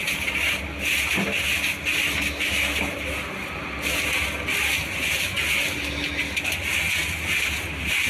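Scraping and rubbing off caked chili powder inside an oil-mixing machine's drum and metal paddles: irregular strokes over a low steady hum.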